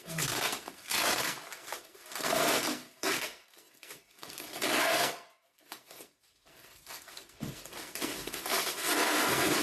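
Thick vacuum-sealed plastic packaging being pulled and wrenched open by hand: repeated loud bursts of crinkling and rustling plastic, with two quieter pauses.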